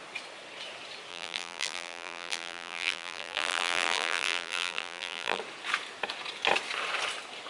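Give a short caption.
Bamboo poles and lashings being handled and tied by hand: irregular dry clicks, creaks and short scrapes, with a few longer rasps.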